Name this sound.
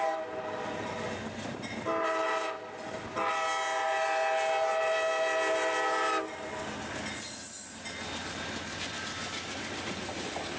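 train horn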